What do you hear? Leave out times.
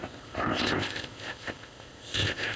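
Chef's knife chopping green onion on a plastic cutting board: short crisp cuts, each blade stroke crunching through the stalks onto the board, coming singly and in small runs with pauses between.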